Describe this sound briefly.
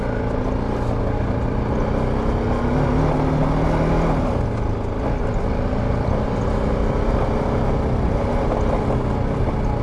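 BMW G310 GS's single-cylinder engine running along a rough dirt track, its pitch rising and falling as the throttle opens and closes.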